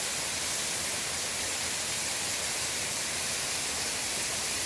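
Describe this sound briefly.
Steady rushing of a small waterfall splashing down a rock face onto stones.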